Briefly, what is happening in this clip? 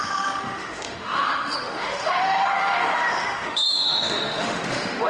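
Basketball game play on a hardwood gym floor: the ball bouncing in a run of sharp knocks, sneakers squeaking, and players' and spectators' voices calling out across the gym.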